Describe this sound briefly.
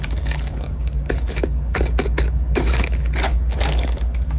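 Plastic packaging being handled.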